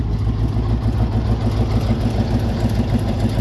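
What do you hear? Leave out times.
GAZ-53 truck's V8 petrol engine idling steadily.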